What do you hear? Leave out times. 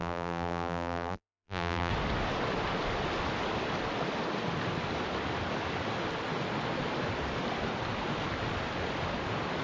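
Rushing river water: a steady, even roar of water over stones.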